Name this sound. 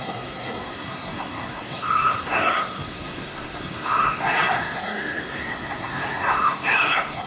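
chicken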